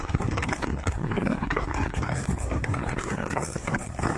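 Wind buffeting the microphone of a phone filming from a moving car, over steady road noise from the car.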